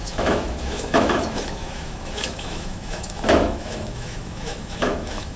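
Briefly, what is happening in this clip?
A spatula stirring vermicelli and whole spices as they roast in a steel saucepan: a handful of irregular scrapes and knocks against the pan over a faint sizzle.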